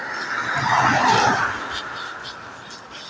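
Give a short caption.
A car passes on the street.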